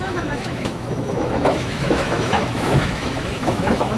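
Large kitchen knife slicing boiled pork on a wooden cutting board, knocking against the board several times at uneven intervals, over a busy background of voices.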